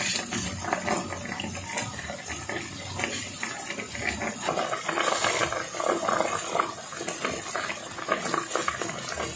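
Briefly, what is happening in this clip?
Pot of sinigang broth with water spinach boiling uncovered on the stove, with a steady crackle of small bubbles popping.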